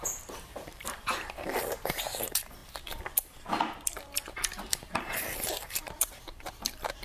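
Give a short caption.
Close-miked eating of braised beef bone marrow: wet chewing and mouth smacks, with frequent small clicks of a metal spoon against the bone.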